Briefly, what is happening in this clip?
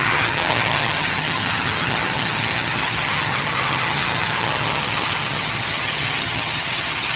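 Steady din of road traffic and a running vehicle engine, with a low, even hum underneath.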